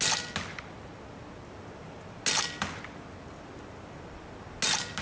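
Huben K1 6.35 mm semi-automatic PCP air rifle fired three times, about two and a half seconds apart. Each shot is a sharp crack, followed a moment later by a fainter click.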